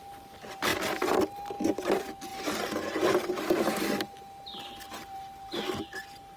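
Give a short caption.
Gold metal detector's steady threshold tone, a thin unbroken hum.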